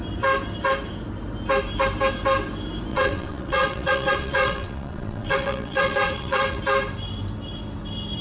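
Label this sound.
vehicle horn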